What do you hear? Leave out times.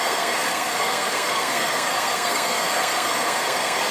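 Hand-held propane torch burning with a steady rushing hiss as its flame heats a seized steel bolt in an aluminum engine front.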